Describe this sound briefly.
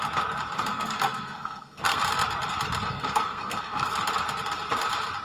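Hill myna giving harsh, rasping calls in three bursts.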